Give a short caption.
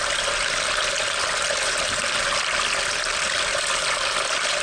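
Steady rain falling in woodland, an even wash of water noise picked up by a trail camera's microphone.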